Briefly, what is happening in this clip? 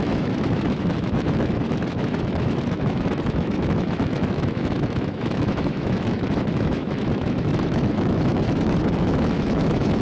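Loud, steady rush of wind buffeting the microphone on a motorboat cruising at about 40 mph, blended with the sound of the boat running over the water. There are no breaks or changes.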